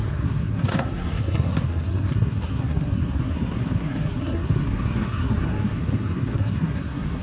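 Steady low rumble of street traffic, with motorbike engines running, and a single sharp click about half a second in.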